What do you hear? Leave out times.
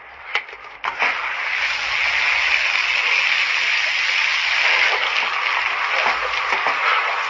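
Outdoor shower running, a steady hiss of water spraying and splashing.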